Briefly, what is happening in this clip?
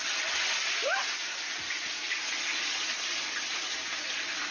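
Salmon fillets frying skin side down in hot avocado oil.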